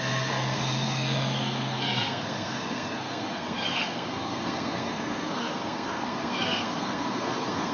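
A bird calling over and over, a short sweeping chirp about every second and a half. A low steady hum cuts off about two seconds in.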